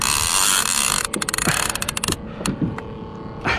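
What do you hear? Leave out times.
Spinning fishing reel being cranked under load against a fish, gears whirring with runs of rapid ratchet-like clicking that come and go in bursts.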